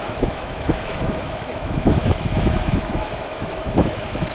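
Wind rushing over a phone's microphone while cycling, with frequent short knocks and a faint steady hum.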